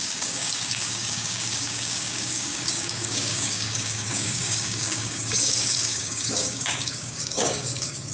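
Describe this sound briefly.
Stuffed bitter gourd pieces sizzling in hot oil with a mustard-cumin-garlic-chilli tempering in a steel kadai as they are laid in one by one. A few knocks of pieces or a spoon against the pan.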